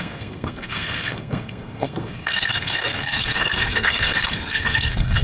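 Steel trowel scraping and clinking through mortar on brick, in a dense run of scrapes and taps that starts about halfway through.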